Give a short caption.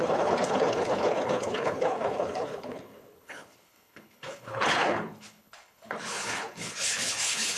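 A hand-forged iron cleaver blade is ground against an abrasive drum on a foot-treadle lathe, making a steady grinding hiss.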